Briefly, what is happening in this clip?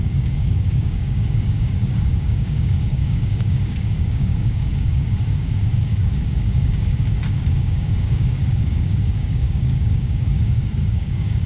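Steady low rumble of cabin noise inside a Boeing 777 airliner on its descent, engine and airflow noise heard from a passenger seat.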